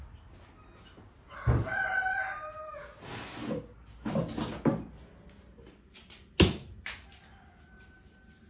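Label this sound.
knife on pumpkin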